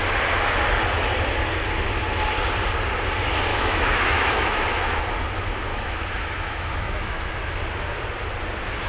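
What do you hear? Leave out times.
Rolls-Royce Trent XWB turbofans of an Airbus A350-900 running as the airliner lines up on the runway.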